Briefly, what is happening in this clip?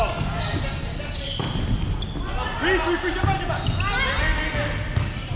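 Indoor volleyball rally in a large echoing sports hall: the ball is struck and bounced, and players' shoes scuff and squeak on the wooden court, with players' voices calling out.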